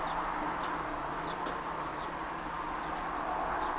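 Steady outdoor background noise with small birds chirping briefly now and then, and a single light tap about one and a half seconds in.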